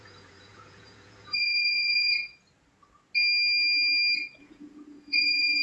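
End-of-cycle signal of a Bosch Serie 6 front-load washing machine: three long, steady, high beeps about two seconds apart, the first about one and a half seconds in. The beeps signal that the wash programme has finished.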